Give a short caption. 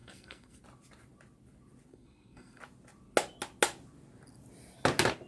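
Handling of hard plastic toys.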